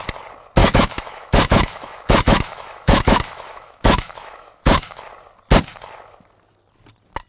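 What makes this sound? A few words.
rifle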